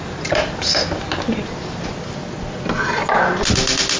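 Stainless steel saucepan of eggs handled on a gas stove: a few light clinks, then a knock about three seconds in. Near the end comes a rapid run of sharp clicks, about ten a second for about a second, like a gas stove's spark igniter.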